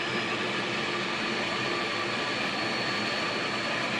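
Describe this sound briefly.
Homemade Tesla CD turbine blender driven by compressed air and pump water together, running as a loud, steady rush of air.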